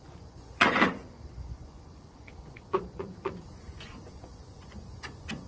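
Metal clunks and clicks as a 1963 John Deere 2010's rocker arm shaft assembly is rocked by hand and worked loose from the cylinder head: one heavy clunk about a second in, then three quick light clicks around three seconds and two more a little past five seconds.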